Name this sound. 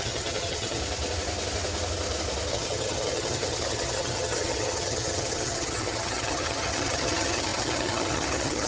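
steam locomotive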